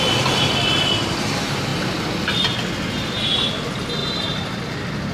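Steady street background hum with traffic, and a single sharp click about two seconds in as the steel ladle knocks against the metal curry pot while serving. A few short high tones sound early on and again near the middle.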